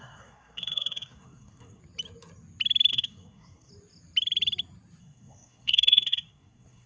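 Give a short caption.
Female canary calling to a male.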